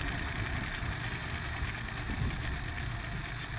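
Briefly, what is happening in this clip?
Align T-Rex 700E electric RC helicopter spooling down.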